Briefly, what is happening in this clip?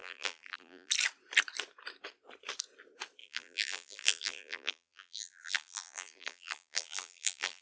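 Close-miked crunching and chewing of battered, deep-fried perilla tempura: a dense run of crisp crackles from bites, with chewing in between.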